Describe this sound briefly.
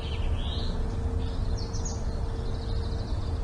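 A songbird singing long, warbling, trilling phrases, about four of them with short gaps between, over a low steady rumble of background noise.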